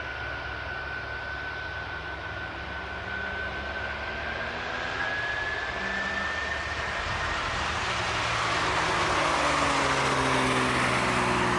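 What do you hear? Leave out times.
Boeing 747 freighter's jet engines running with a steady high whine over a broad roar.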